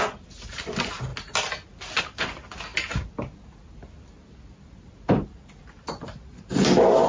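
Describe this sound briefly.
A paper sewing pattern and a clear plastic drafting ruler being handled on a wooden tabletop: paper rustling, a pencil drawing along the ruler's edge, and light knocks and scrapes as the ruler is moved.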